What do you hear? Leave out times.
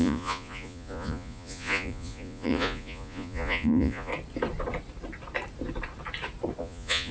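Close-up eating sounds of a cheeseburger being chewed: soft wet mouth clicks and lip smacks.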